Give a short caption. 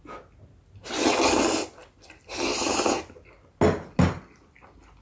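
Two long, loud slurps of jjapaghetti noodles.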